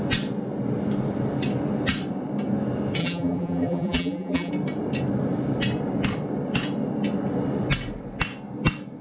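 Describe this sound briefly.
Hammer blows on a red-hot steel bar at an anvil as it is bent over the hardy hole and the anvil's edge. The blows come in irregular runs with short pauses, over a steady low roar.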